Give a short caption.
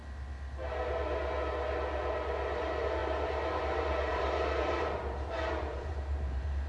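Nathan K5LA five-chime air horn on a Norfolk Southern SD60E locomotive sounding two long blasts for a grade crossing.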